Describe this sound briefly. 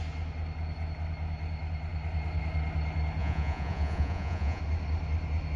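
GEC-Alsthom class 6FE electric locomotive standing with its machinery running: a steady low hum with a fast pulsing throb and a faint high whine. Four short hisses of released air break through.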